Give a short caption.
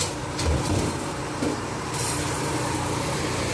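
Steady whir of a Blodgett commercial oven running with its door open, with a few sharp metal knocks as a perforated baguette tray is pulled out.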